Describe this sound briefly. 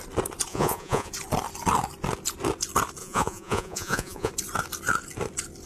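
Thin sheets of clear ice being bitten and chewed close to the microphone: dense, rapid crackling and crunching, with several louder bites.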